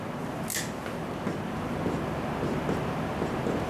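A dry-erase marker drawing short tick marks on a whiteboard, light scratchy strokes, after a single sharp click about three-quarters of a second in.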